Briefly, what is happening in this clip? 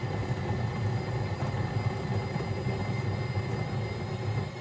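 Capresso stainless-steel conical burr coffee grinder running on its coarsest setting, grinding whole beans with a steady grinding noise and a high motor whine.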